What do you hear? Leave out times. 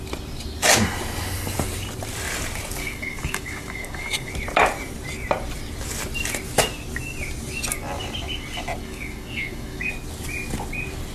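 Scattered clicks and knocks of a Royal Enfield Hunter 350's valve cover being worked by hand against its cylinder head, as the gasket is fitted.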